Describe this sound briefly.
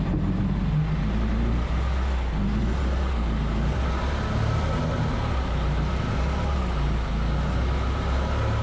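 Forklift engine running steadily while it pushes a heavy load.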